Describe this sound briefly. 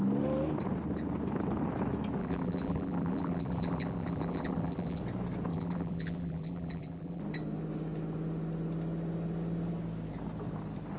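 Supercharged GM 3800 V6 of a Fiero race car running on the street, heard from inside the cockpit with wind rushing through the missing windshield.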